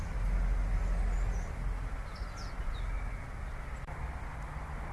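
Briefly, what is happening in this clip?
Street traffic noise on a busy city road.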